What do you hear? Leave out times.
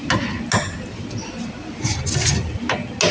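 Magnet strips being set onto the TLC densitometer's plate holder to hold the TLC plate: scattered sharp clicks.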